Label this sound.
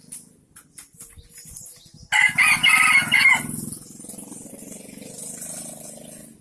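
junglefowl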